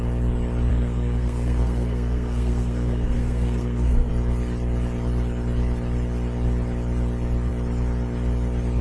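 Steady electrical hum with a stack of evenly spaced overtones, and a brief low thump a little before halfway through.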